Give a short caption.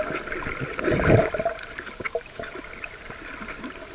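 Muffled underwater sound heard through a waterproof camera housing.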